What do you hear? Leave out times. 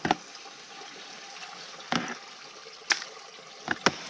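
Water sloshing and trickling in a gold pan as gravel concentrate is washed down, with scattered sharp clicks.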